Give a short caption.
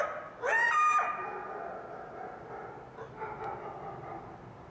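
Wild coyote yelping.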